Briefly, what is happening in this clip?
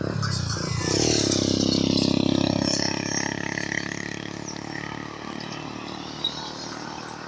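A vehicle speeding past close by on a tarmac road.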